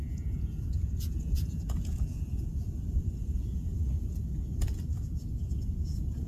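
Steady low outdoor rumble with a few soft clicks and faint bird chirps.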